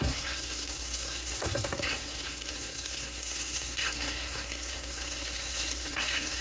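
Butter with garlic and thyme sizzling in a cast-iron skillet around a steak while it is basted, the hot butter spooned over the meat. A few short clinks of the metal spoon against the pan.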